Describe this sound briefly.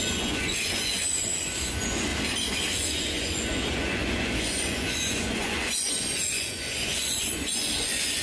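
BNSF freight train of autorack cars rolling past close by: a heavy rumble with the clack of wheels over rail joints and a high screech from the wheels.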